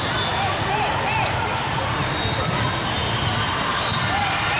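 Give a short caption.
Busy, echoing hall during an indoor volleyball tournament.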